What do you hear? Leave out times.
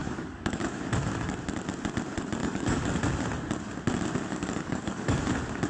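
Aerial fireworks display.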